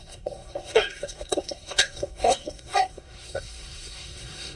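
A bamboo stick knocks against an aluminium pot several times, each knock ringing briefly. Then comes a steady rush of air for about a second and a half, from a bamboo blowpipe blown into the wood fire under the pot, which cuts off suddenly near the end.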